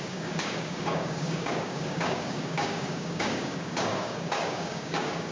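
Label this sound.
steam hammer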